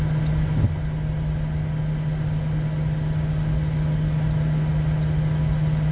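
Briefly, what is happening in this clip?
Steady, loud drone inside the cockpit of a Bombardier Challenger 350 business jet: a strong low hum under a hiss, holding level without rising or falling.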